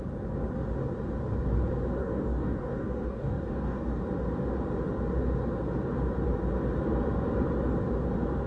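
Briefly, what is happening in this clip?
Renault Clio RS 200's turbocharged 1.6-litre four-cylinder engine pulling at speed, heard from inside the cabin under a heavy, steady rumble of tyres on the track surface and wind.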